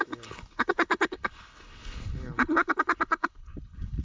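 Duck call blown in fast runs of quacks imitating a mallard hen: a short burst at the start, then a run about a second in and another near three seconds in.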